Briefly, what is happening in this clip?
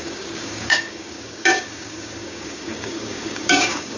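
Shapla and prawn curry sizzling steadily in a black karahi.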